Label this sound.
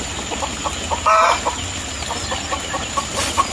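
chicken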